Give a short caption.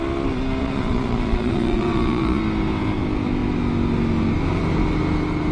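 Suzuki DR-Z400SM single-cylinder engine running on the road under a rush of riding wind.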